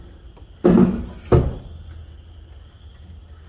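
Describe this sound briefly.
Metal clanks and knocks from handling battery cables and hardware in an RV's pull-out battery tray.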